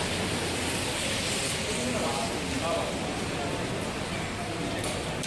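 Busy pedestrian shopping-street ambience: a steady wash of background noise with indistinct voices of passers-by, and a couple of sharp clicks near the end.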